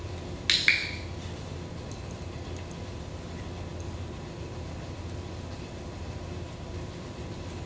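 Steady low hum of a room, with a loud, sharp double click about half a second in and a few faint small clicks a little later.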